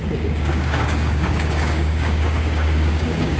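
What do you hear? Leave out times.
Diesel engines of two hydraulic excavators, a Tata Hitachi and a Komatsu, running steadily under load with a low drone, over rushing river water. Scattered knocks and scrapes come through as the steel buckets work against boulders.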